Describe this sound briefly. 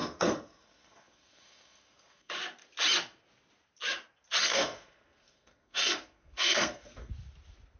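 Milwaukee cordless driver sinking Simpson Strong-Drive SD connector screws through a steel joist hanger into a timber beam, in short bursts of driving.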